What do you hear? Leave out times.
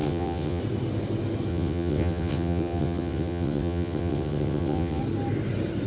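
Regio 2N double-deck electric train standing at a platform with its doors open, its on-board equipment giving a steady hum with a few faint clicks.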